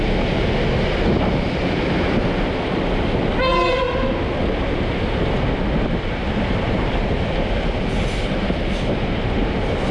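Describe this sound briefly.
Heritage electric train running, a steady rumble of wheels on the track heard from an open cab window.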